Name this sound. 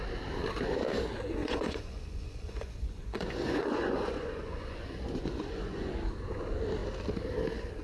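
skateboard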